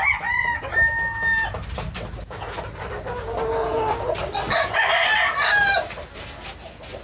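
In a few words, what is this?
rooster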